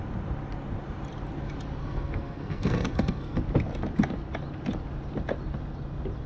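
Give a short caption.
A motor drones steadily over wind on the microphone.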